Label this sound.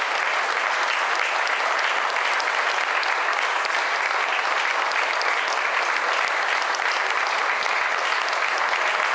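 audience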